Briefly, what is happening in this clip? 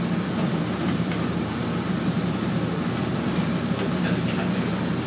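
Kominato Railway KiHa 200 diesel railcar under way, heard from inside the cab end: its engine makes a steady low drone, with a few scattered clicks.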